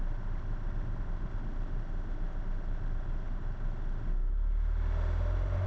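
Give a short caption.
Outboard motor of a small Gheenoe skiff running at speed, with the rush of wind and water as the boat travels.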